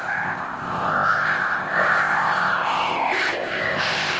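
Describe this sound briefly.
BMW drift cars sliding sideways with tyres squealing, their engines revving up and down again and again as the throttle is worked through the slides.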